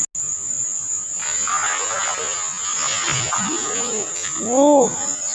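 Spinning reel being cranked, its worn internal gears making a rough grinding, over a steady high insect drone. Two short rising-and-falling tones come about four and five seconds in, and a few sharp clicks near the end are the loudest sounds.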